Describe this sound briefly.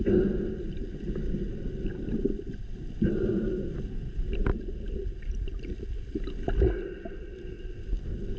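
Muffled underwater noise picked up by a camera in the water.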